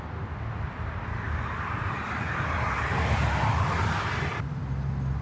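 Road traffic: a steady low engine hum with tyre and road noise that swells as a vehicle passes, loudest about two and a half to three and a half seconds in, then eases.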